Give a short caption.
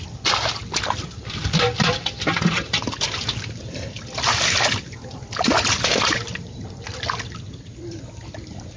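Irregular splashing and sloshing in shallow muddy water as hands dig in the mud and grab struggling fish, in short bursts with quieter stretches between.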